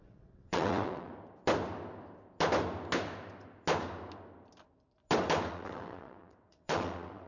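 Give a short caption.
Glock 19 9mm pistol firing steel-cased ammunition.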